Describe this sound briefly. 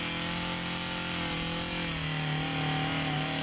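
Small gas-powered mini tiller (garden cultivator) engine running steadily at high speed as its tines dig into garden soil, the pitch dipping and rising slightly as it works.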